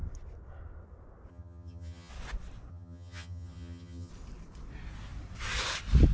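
Short scrapes and rustles of a climber's gear and clothing against rock, a few separate strokes, with the loudest about five and a half seconds in; a voice starts just before the end.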